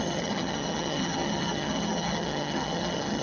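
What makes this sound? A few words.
machine spindle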